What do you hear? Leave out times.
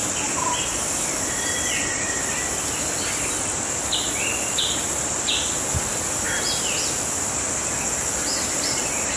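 Wild tropical forest-edge ambience: insects drone steadily at a high pitch.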